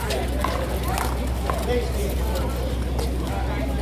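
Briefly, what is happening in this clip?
A small rubber handball smacked by hand and rebounding off the concrete wall and court in a one-wall handball rally.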